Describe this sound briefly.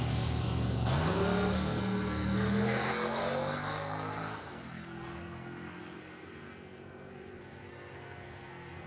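Drag-race cars, an old pickup truck and a Mustang, idling loudly at the starting line with a heavy engine rumble.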